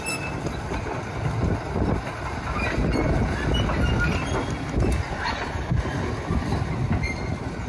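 Small diesel shunting locomotive and a Shark brake van rolling away over jointed track: wheels clanking over the rail joints, with brief wheel squeals over a low engine rumble. Two sharper clanks stand out about four and a half and five and a half seconds in.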